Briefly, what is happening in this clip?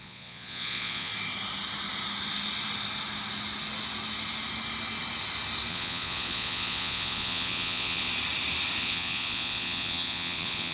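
McDonnell Douglas MD-11 freighter's jet engines running, a steady high whine and hiss over a low hum. One low tone slowly climbs in pitch as an engine spools up during start.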